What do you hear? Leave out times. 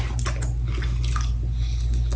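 A man biting and chewing bone-in chicken wings close to the microphone, with irregular small crunches.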